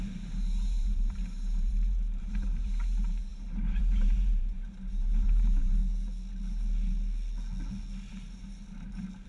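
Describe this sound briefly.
Twin outboard motors driving a centre-console boat at speed: a steady engine drone with water and wind rushing past.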